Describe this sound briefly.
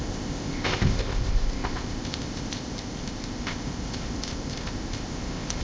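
Open end of a filled metal paint tube being folded and crimped shut by hand.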